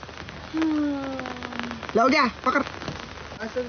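Rain falling, with scattered drops ticking sharply on nearby surfaces. Over it a person's voice makes one long, slowly falling hum about a second in, then a loud short call just past two seconds.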